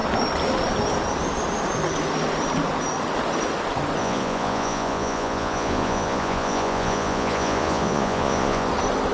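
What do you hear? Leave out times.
Fast-flowing river rushing past, a steady noise of running water.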